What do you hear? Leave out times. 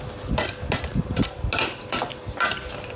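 Metal spoon and chopsticks clinking and scraping against a stainless steel tray of fried noodles. The clinks are scattered.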